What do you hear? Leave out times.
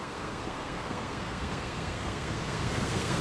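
Sea waves crashing and washing against rocky cliffs.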